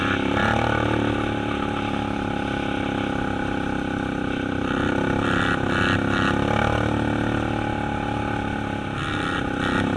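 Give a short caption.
Dirt bike engine running while riding, its pitch rising and falling with the throttle, with wind rushing over the helmet camera.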